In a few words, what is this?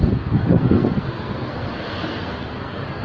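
wind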